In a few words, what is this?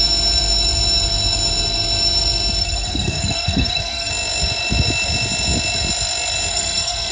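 level crossing bell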